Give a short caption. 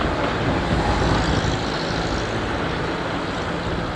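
InterCity 125 High Speed Train with its Class 43 diesel power car running over the yard tracks, a steady rumble of engine and wheels that slowly fades as the train moves away.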